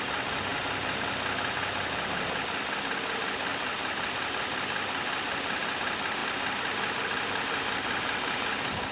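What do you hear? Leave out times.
2017 Kia Carnival's 3.3-litre petrol V6 running at idle, heard close at the open engine bay as a steady mechanical clatter.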